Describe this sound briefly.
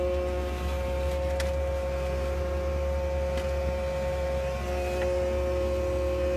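Bay-Lynx volumetric concrete mixer running steadily while producing a dry mix: a low engine rumble under a steady mechanical whine.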